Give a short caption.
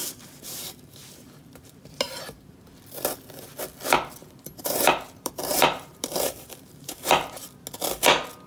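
Chef's knife chopping an onion on a cutting board.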